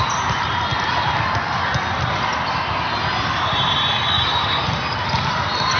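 Busy volleyball tournament hall ambience: a steady din of many voices, with frequent sharp knocks of volleyballs being hit and bouncing on the surrounding courts, echoing in the big hall.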